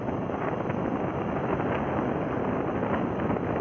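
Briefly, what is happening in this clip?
Steady wind buffeting on the microphone of a phone on a motorcycle riding at speed, mixed with the bike's running and road noise.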